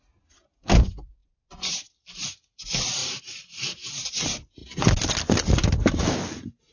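Ice scraper scraping ice off a car's frozen windshield, in a series of rough strokes that grow longer and louder, after a single knock about half a second in.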